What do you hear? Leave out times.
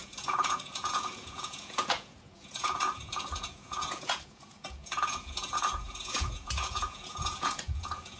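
Motorized butterfly cat toy running: a faint motor whine that comes and goes, with clicking from its gears. A few soft thumps.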